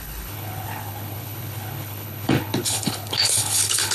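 Hand-twisted pepper grinder cracking peppercorns: a fast run of gritty clicks, about five a second, beginning in the last second, after a single click about two and a half seconds in.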